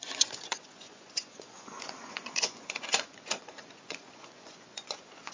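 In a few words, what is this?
object handling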